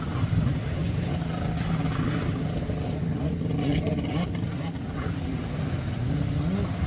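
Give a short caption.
Jet ski engine running and revving up and down as the rider turns and sprays across the water.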